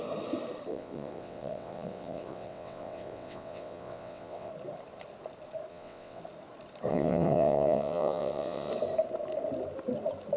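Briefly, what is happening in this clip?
A scuba diver's exhaled bubbles rushing out of the regulator, recorded underwater.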